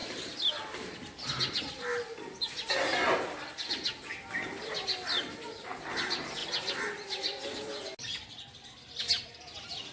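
House sparrows chirping in a tree: short, repeated cheeps, with a brief rustle about two and a half seconds in. The recording changes abruptly about seven and a half seconds in, and the background drops away while the chirping goes on.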